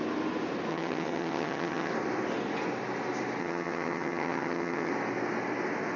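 Steady cabin noise on board a Volvo B9TL double-decker bus: its diesel engine running with a low, even hum under a constant rushing noise.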